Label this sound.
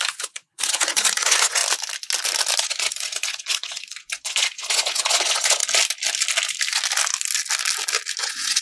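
plastic wrapper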